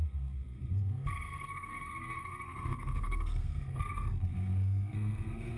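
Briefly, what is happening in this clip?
Drift car engine revving hard with the tyres squealing as the car slides. The squeal comes in three stretches.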